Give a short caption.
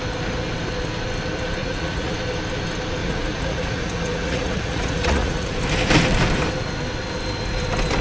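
Heavy truck on the move: a steady engine and tyre drone with a faint whine.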